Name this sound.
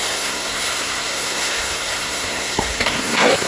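wok stirring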